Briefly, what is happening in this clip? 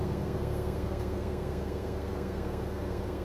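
Steady hum and low rumble inside a SEPTA rail car, with several even hum tones from its running equipment, and a few faint high ticks late on.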